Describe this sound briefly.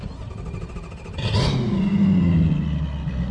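Brand-new 250 hp Mercury Four-Stroke Pro XS V8 outboard started with the ignition key.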